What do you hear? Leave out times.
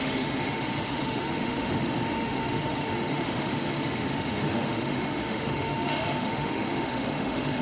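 Steady, loud industrial din of a steel melt shop while an induction furnace taps molten steel into a ladle.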